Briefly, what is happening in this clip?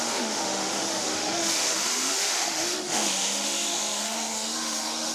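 Off-road SUV's engine revving hard, pitch rising and falling several times with brief drops between runs, over the gritty noise of the truck tearing across a dirt course. Its exhaust is hanging loose.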